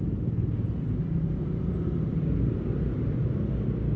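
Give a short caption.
Low, steady rumble of a Honda PCX 160 scooter and the motorbikes and cars around it in slow, dense street traffic, picked up on the rider's camera.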